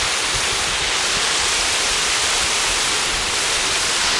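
Waterfall and river rushing steadily: an even hiss of falling water with little low rumble.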